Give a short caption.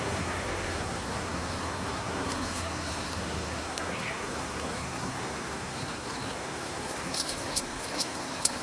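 Outdoor rural ambience.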